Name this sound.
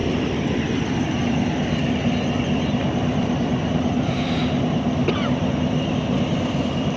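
locomotive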